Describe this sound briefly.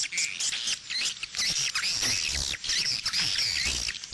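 Swiftlet lure call recording: a dense, unbroken twittering of many rapid swiftlet chirps, the 'outside' call played from a swiftlet house to draw edible-nest swiftlets in.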